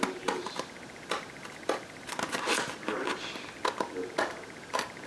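Scissors snipping a slit into a layer of paper: about a dozen short, sharp snips at an uneven pace, a few of them close together in the middle.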